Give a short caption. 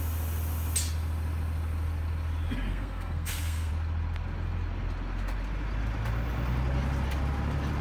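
A bus engine heard from inside the cabin, running with a steady low hum.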